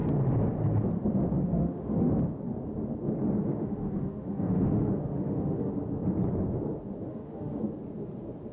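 A long roll of thunder: a loud, low rumble that swells several times and fades away near the end.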